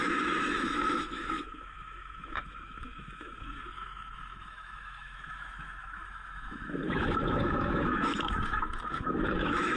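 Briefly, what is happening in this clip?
A scuba diver breathing through a regulator underwater.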